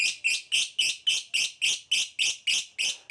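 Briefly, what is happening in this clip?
Lovebird singing its long 'ngekek' chatter.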